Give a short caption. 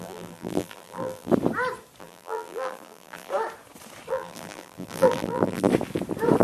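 A farm dog barking repeatedly in short runs of barks, among people's voices.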